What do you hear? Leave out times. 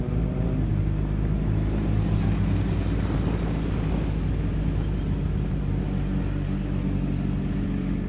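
Motorcycle engine running steadily at road speed.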